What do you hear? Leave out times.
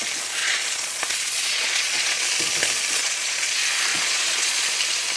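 Pork chops sizzling in hot olive oil in a stainless steel skillet as they brown, a steady frying hiss.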